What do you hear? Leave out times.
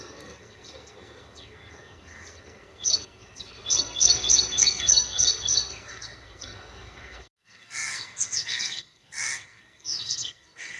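Birds chirping and calling.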